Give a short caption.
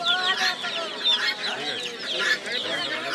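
Many caged poultry chicks peeping all at once: a dense, continuous chorus of short high chirps, with voices in the background.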